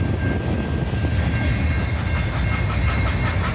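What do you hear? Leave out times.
Freight cars of a long freight train rolling past close by: a loud, steady rumble with the wheels clacking over rail joints and a faint, thin, high wheel squeal.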